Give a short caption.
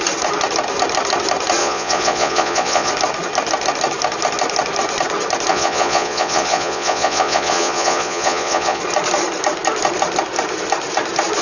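Graphtec CE-5000 cutting plotter at work, its motors driving the tool carriage and paper back and forth with a fast, even rattle.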